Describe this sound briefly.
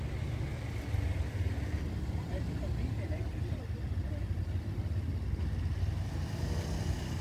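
City road traffic at low speed close by: cars and a motor scooter running and moving slowly, making a steady low drone, with indistinct voices mixed in.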